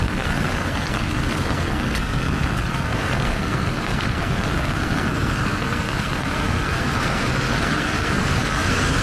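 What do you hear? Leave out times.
City street in the rain: a steady hiss of traffic on wet pavement.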